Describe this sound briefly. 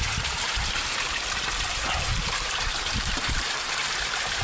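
Spring water trickling and running steadily in a log-walled plunge pool, as hands move about in the water clearing debris.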